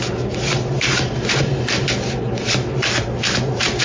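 A tarot deck being shuffled by hand: a quiet run of short, irregular card flicks, roughly three a second.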